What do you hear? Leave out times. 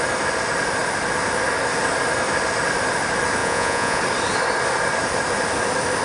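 Simple motor-driven stone-cutting saw slicing a piece of lapis lazuli for a mosaic.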